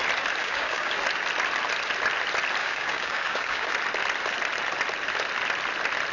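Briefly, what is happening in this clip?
Theater audience applauding steadily, a dense, even clapping.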